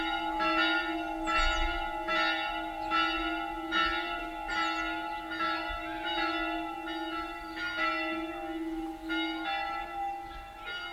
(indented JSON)
{
  "title": "enscherange, train track and church bells",
  "date": "2011-08-03 16:13:00",
  "description": "At the train track as the gates close with a warning signal. A train passing by and the 12 o clock bells of the Saint Laurent church start.\nAlso present here in the background the sound of playing kids at the nearby camping areal.\nEnscherange, Zugschiene und Kirchenglocke\nBei den Schienen, als die Schranke mit einem Warnsignal schließt. Ein Zug fährt hindurch und die 12-Uhr-Glocke von der St. Laurentius-Kirche beginnt zu läuten.\nEbenfalls hier im Hintergrund das Geräusch von spielenden Kindern auf dem nahe gelegenen Campingareal.\nEnscherange, voir ferrée et cloches de l'église\nAu passage à niveau quand les barrières se ferment et que le signal retentit. Un train passe et le carillon de l’église Saint-Laurent commence à sonner 12h00.\nIci aussi dans le fond, le bruit d’enfants qui jouent sur le terrain de camping proche.\nProject - Klangraum Our - topographic field recordings, sound objects and social ambiences",
  "latitude": "50.00",
  "longitude": "5.99",
  "altitude": "305",
  "timezone": "Europe/Luxembourg"
}